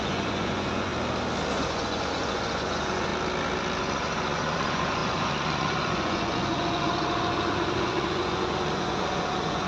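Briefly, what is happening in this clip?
Tractor diesel engine running steadily under load as it drives a belt-driven wheat thresher. The thresher's spinning drum adds a constant rushing whir over the engine's hum.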